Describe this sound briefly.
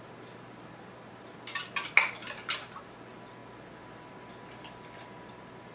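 Wire whisk beating eggs in a measuring cup.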